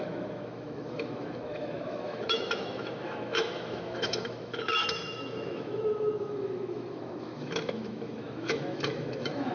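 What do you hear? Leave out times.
Steel hand tools clinking and clicking against the lock nuts and jam nut of a heavy-truck wheel hub as the nuts are loosened and taken off. The sounds are scattered knocks and clicks.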